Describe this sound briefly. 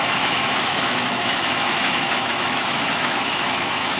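NS 929 combine harvester running: its diesel engine and threshing machinery make a steady, dense mechanical noise.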